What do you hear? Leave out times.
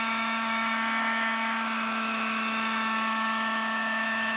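Petrol-engined radio-controlled scale model of a Robinson R22 helicopter hovering, its engine and rotors running in a steady high-pitched whine with many overtones.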